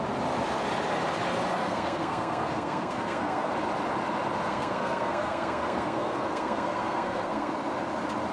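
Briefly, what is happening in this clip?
2020 Porsche Macan Turbo's 2.9-litre twin-turbo V6 driving at speed with steady tyre and road noise.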